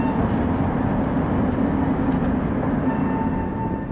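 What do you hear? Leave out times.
Two-car Tatra T3 tram set rolling slowly over a temporary 'Californian' surface crossover laid on top of the tram rails, its wheels clattering in a long run of sharp knocks as each axle drops over the crossover's rail pieces, over a steady drone from the tram.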